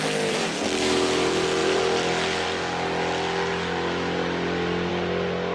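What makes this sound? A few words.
race car engine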